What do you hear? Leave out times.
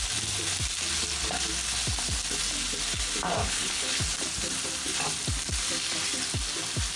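Chopped onion, bell pepper, tomato, spring onion and garlic sizzling steadily in a non-stick frying pan of beef drippings, stirred with a wooden spoon that scrapes and knocks against the pan now and then.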